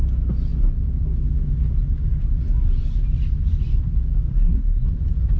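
Low, steady rumble of a car driving down a slope.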